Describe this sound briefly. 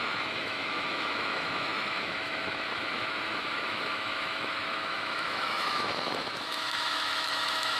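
Snowmobile engines running under way, picked up by a helmet-mounted camera.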